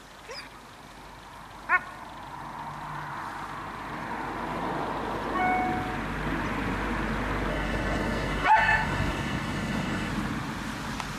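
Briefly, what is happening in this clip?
A dog giving short, high-pitched yelps while sitting at heel.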